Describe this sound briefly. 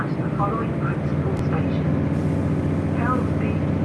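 Train running, heard inside the passenger carriage.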